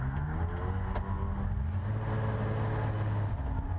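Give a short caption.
Porsche 914/6's air-cooled flat-six engine running while the car sits stationary, heard from inside the cabin.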